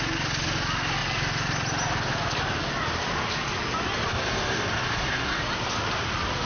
Soundscapes > Urban
Pai Walking Street Market – Endless Waves of Motorbikes
Recorded at Pai Walking Street market, Thailand, around 5:30 PM. Numerous motorbikes continuously arrive to meet vendors for deliveries, forming an endless flow through the street. Within this dense traffic, voices of people working, rustling plastic bags as goods are packed, and occasional bird calls reveal the everyday rhythm of life inside the chaos.
motorbikes, market, field-recording